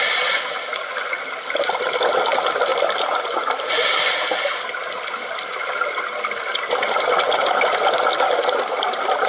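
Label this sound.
water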